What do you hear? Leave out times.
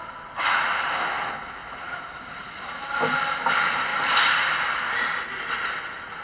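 Ice hockey skates scraping and carving on the ice in bursts as players stop and turn around the goal.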